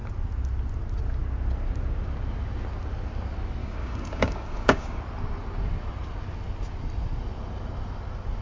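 Car door latch of a Lincoln Navigator being worked open: two sharp clicks about half a second apart, over a steady low outdoor rumble.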